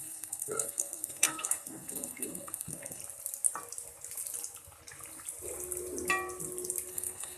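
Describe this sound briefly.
Buns deep-frying in hot oil in an iron kadai: a steady sizzle with fine crackling, and now and then a light tap as a perforated metal skimmer turns them.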